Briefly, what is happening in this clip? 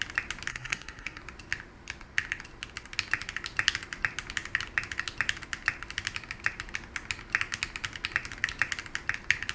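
Continuous fast typing on a GK64XS mechanical keyboard fitted with Meteor White linear switches lubed with Krytox GPL 205g0, in a CNC metal alloy case: a dense run of keystroke clacks.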